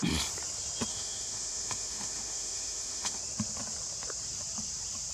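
Steady high-pitched insect drone, with one sharp thump about a third of a second in and a few faint clicks and taps after it.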